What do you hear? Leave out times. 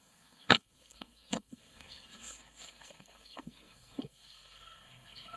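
Hard plastic pistol case being handled, unlatched and opened: a few sharp plastic clicks and knocks.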